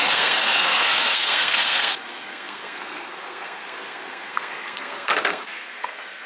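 Metal shopping cart rolling across an asphalt parking lot: a loud, steady rattling hiss that cuts off suddenly about one and a half seconds in. Then a quiet store background with a few sharp clicks near the middle.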